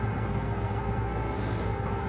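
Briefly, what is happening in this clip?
Locomotive horn sounding inside the cab.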